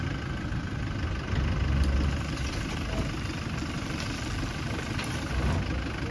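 Toyota Hilux pickup's engine running at low revs as the truck backs up slowly, with a slightly louder surge about one and a half seconds in.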